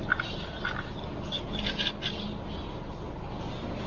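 Ferry boat's engine running underway with a steady low hum, with a few faint clicks and knocks over it.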